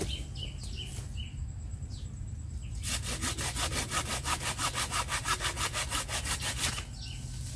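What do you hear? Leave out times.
Hand saw cutting through a bougainvillea branch in fast back-and-forth strokes, in two bouts.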